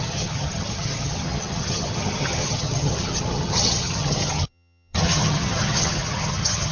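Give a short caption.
Outdoor ambience: a steady low rumble with hiss and scattered faint crackles.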